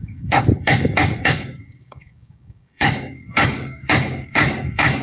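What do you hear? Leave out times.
Club hammer banging an 18 mm 12-point steel socket onto a seized locking wheel nut, to force it over the nut in a tight fit.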